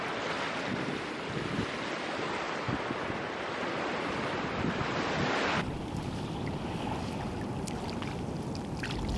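Sea surf washing on a beach, with wind on the microphone. About five and a half seconds in, it cuts suddenly to a quieter wash of shallow water at the shore.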